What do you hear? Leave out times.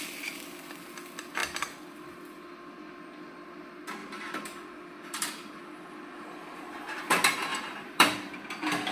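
Stainless steel grill grate and its lift handle clattering and scraping against the metal of an infrared steak grill as the grate is slid into its slot.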